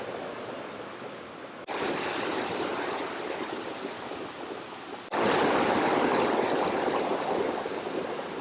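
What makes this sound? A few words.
stream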